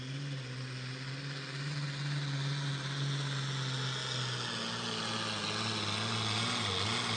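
Turbocharged International farm tractor's diesel engine running at full throttle under heavy load while pulling a weight-transfer sled, with a loud hiss over it that builds as the pull goes on. The engine note dips slightly about four and a half seconds in and wavers near the end, then cuts off abruptly.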